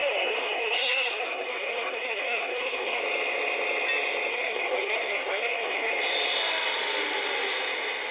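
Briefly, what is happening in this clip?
O-scale Atlas Reading F7 diesel locomotive model playing its onboard diesel engine sound through its small built-in speaker, steady.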